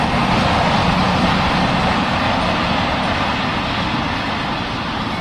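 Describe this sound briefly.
Freight train hauled by a DR class 118 diesel-hydraulic locomotive rolling away, a steady rumble of engine and wheels on rails that slowly fades.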